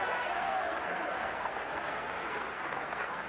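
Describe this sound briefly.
Audience applauding.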